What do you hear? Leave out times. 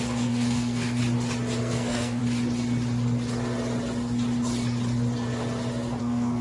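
Steady electric motor hum from a motorized Leander chiropractic table running under a patient during motion palpation, with a few faint clicks.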